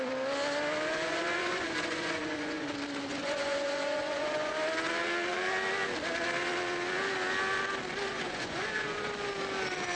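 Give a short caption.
Onboard sound of a Triumph racing motorcycle's engine at race pace, its pitch rising under acceleration and falling as it slows for corners.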